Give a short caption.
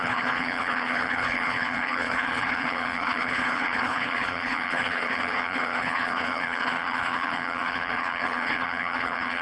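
Paramotor engine and propeller running steadily in flight, heard close up from the frame.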